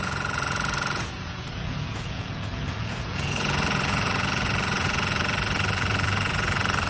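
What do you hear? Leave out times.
Corded electric demolition hammer chiselling into a concrete slab, hammering in two runs.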